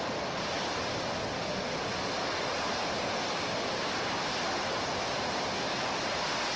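Twin M88 turbofan engines of a Dassault Rafale M running at full power on a carrier catapult just before launch: a loud, steady jet roar.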